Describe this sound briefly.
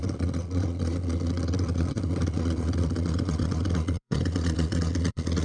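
A Dodge Demon drag car's engine idling loudly and steadily.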